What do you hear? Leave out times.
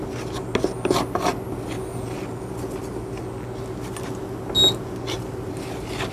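Kitchen cookware and utensil sounds: a wooden spoon stirring and scraping in a stainless steel sauté pan, with scattered knocks and clatters.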